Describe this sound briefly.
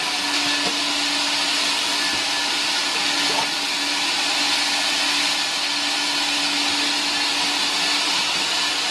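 Nobles commercial wet vacuum running steadily, picking up water from a wet concrete floor through a squeegee floor tool: a steady hum under an even rushing noise.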